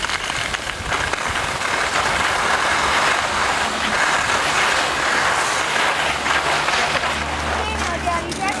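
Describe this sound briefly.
Skis sliding and scraping over packed snow, a steady hiss with gritty crackle, mixed with wind buffeting the microphone of a moving skier.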